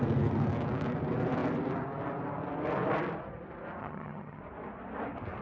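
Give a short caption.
Fighter jet flypasts.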